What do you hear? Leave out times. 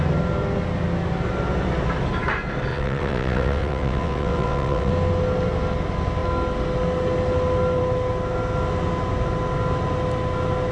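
BelAZ 75710 mining haul truck driving loaded, its twin MTU 16-cylinder diesel-electric drive giving a steady drone with a whine.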